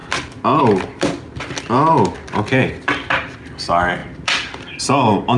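Tarot cards handled on a table, making a string of sharp clicks and snaps, with short wordless vocal sounds from a man between them.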